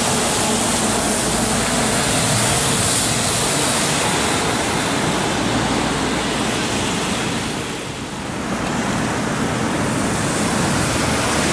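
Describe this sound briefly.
Road traffic on wet asphalt.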